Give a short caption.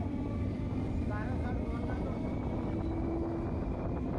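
Electric multiple-unit local train running, heard from an open doorway: steady loud rushing of wind and wheels on rail, with a motor whine that rises slowly in pitch as the train gathers speed.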